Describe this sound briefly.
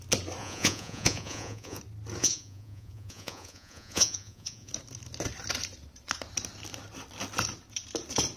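A cardboard box being opened by hand: packing tape is pulled and torn, and the cardboard flaps rub and crinkle, with many small taps and knocks.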